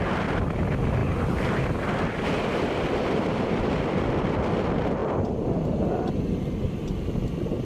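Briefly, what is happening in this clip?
Wind buffeting the microphone over the road noise of a moving car.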